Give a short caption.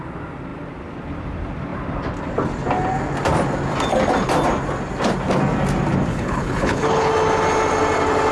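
A tow truck at work: its engine runs under many sharp metal clanks and bangs.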